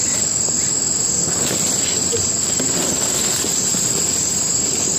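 Insects, crickets by the sound of it, trilling steadily in one constant high-pitched tone, faint, with a few soft rustles or ticks under it.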